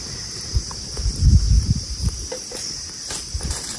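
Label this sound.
insects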